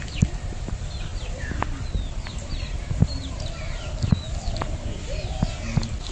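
A steel serving spoon knocking and scraping against stainless steel dishes while curry is ladled out: a few sharp taps, three of them loudest. Small birds chirp in the background.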